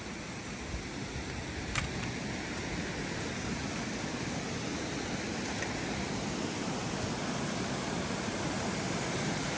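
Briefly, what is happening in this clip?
Mountain stream rushing over rocks in small cascades: a steady rush of water that grows a little louder.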